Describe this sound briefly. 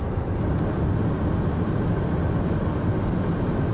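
Steady road, tyre and wind noise inside a car cruising fast on a smooth highway.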